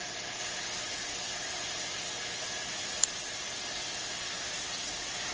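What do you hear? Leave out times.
Steady hiss of aquarium water and air bubbles.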